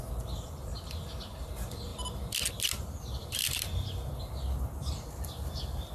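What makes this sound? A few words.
camera shutter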